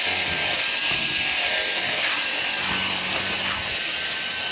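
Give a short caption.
Vacuum cleaner running steadily with a high motor whine.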